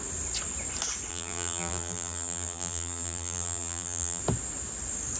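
Steady high-pitched insect chorus, with one sharp click about half a second in.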